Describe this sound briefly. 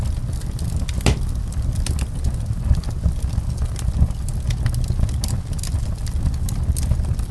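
Fire burning with a steady low rumble and frequent sharp crackles and pops, a few of them louder.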